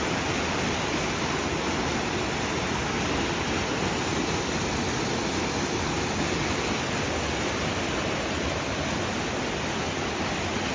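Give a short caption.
Small waterfall cascading over boulders into a rocky stream.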